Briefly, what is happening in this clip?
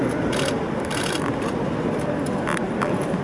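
Indistinct chatter of several voices.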